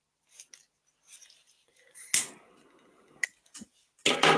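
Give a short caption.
A sharp click, two small ticks.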